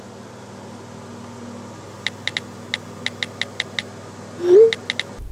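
Smartphone keyboard clicks as a text is typed on an iPhone: a quick run of about nine taps, then a few more near the end. A short, loud falling tone sounds about four and a half seconds in, over a low steady hum.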